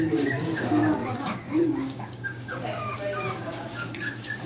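American bully puppies, about six weeks old, whimpering and yipping in short rising and falling whines as they crowd around a feeding dish.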